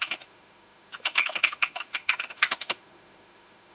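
Typing on a computer keyboard: a short run of key clicks, a brief pause, then a longer run of about two seconds that stops about three seconds in.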